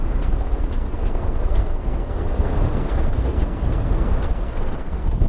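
A maxi-scooter riding along at road speed: wind buffets the microphone in a loud, steady low rumble over the engine and tyre noise.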